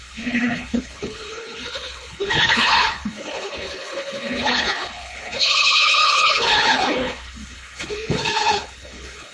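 Young goat kids bleating again and again, a string of wavering calls, the loudest and longest about five and a half seconds in.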